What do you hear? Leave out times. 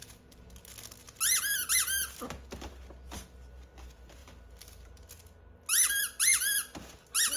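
Squeakers in a plush dog toy squeezed by hand again and again.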